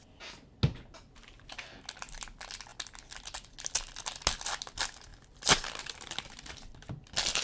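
Hands tearing open and crinkling the wrapper of a football trading-card pack, a dense run of crackling with a loud snap about five and a half seconds in and another crinkly burst near the end. A sharp tap about half a second in, as a stack of cards is squared.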